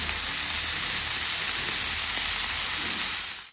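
Banana-flower and potato cutlet filling sizzling steadily in a frying pan, an even hiss that cuts out for a moment near the end.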